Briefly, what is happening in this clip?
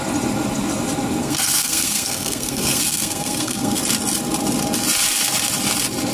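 Handheld butane gas torch burning steadily against a fridge evaporator plate, heating the metal-epoxy patch over a puncture so that it can be burnt off.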